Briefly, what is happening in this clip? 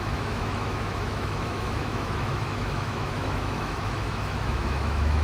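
Steady mechanical drone and rush of bakery machinery, with a low hum underneath.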